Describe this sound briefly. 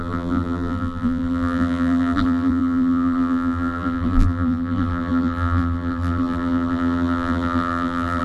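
BMW E30 race car's engine pulling hard at high revs, heard inside the stripped cabin along with road and transmission noise.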